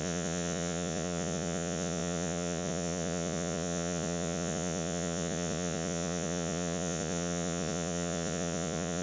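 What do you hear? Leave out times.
Small engine-driven water pump running steadily as it sucks water out of a pond through a hose, with the hiss of water spraying from its outlet.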